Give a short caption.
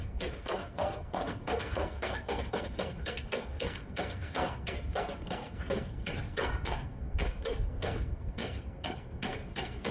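A long-handled ice scraper chipping and scraping at ice-covered pavement.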